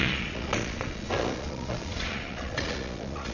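Billiard balls knocking together on a carom billiards table: one sharp, loud click with a short ring just as the shot is played, then a few fainter knocks as the balls roll on.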